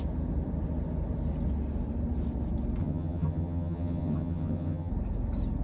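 Steady low hum of an idling car, heard from inside the cabin.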